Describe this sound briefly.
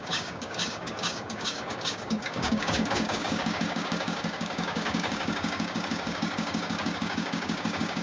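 Single-cylinder S 1125 horizontal diesel engine running, now repaired so it can be throttled again.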